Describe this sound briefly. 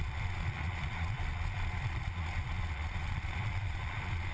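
Car driving on a race circuit, recorded by a low-mounted onboard camera: a steady, loud low rumble of engine and road noise with no clear revving or gear changes.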